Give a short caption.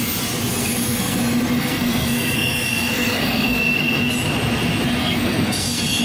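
Norfolk Southern double-stack container cars rolling past, their steel wheels making a steady rumble on the rails.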